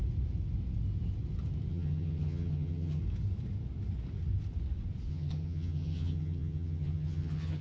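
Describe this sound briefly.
Boeing 777-300 airliner heard from the cabin during its landing rollout: a loud, steady, low rumble from the engines and the wheels on the runway as the jet brakes.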